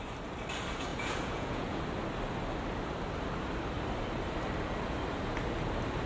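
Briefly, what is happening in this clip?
Steady city street ambience: a continuous hum of traffic.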